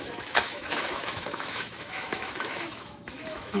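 Aluminium foil crinkling and rustling as it is pulled open from around a grilled potato by hand, with sharp crackles, the loudest about half a second in, then quieter near the end.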